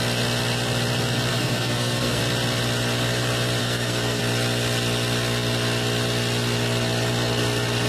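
Small petrol engine of a power sprayer running steadily at working speed, driving the piston pump while the spray gun sends out a jet. The steady hum breaks off abruptly near the end.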